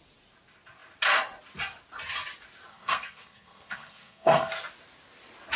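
A run of hard knocks and clatters, with two loud sharp strikes about a second in and again near the middle, and smaller knocks between them, some ringing briefly.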